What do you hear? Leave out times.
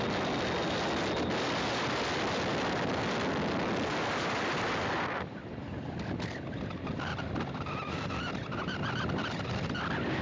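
Wind buffeting the microphone over the noise of a moving vehicle on a road.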